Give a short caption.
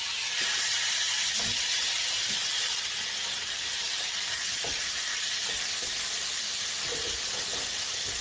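Chicken breasts frying in hot oil in a non-stick pan.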